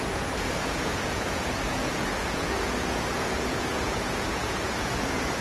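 Steady rushing of a waterfall and the rocky rapids below it, an even noise that does not change.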